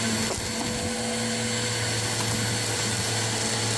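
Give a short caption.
Bissell Purple Helix upright vacuum cleaner running steadily, pulling lint and debris off the carpet into its dirt bin. It makes a steady hum over a rushing hiss.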